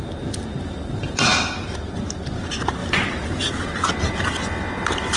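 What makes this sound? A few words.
corn husk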